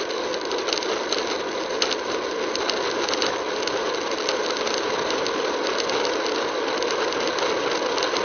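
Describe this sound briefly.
Road bike at racing speed in a pack.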